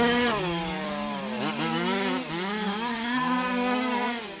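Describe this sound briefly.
Small two-stroke engines of two or more large-scale gas RC cars running laps together, each engine's pitch rising and falling over and over as the throttle opens and closes.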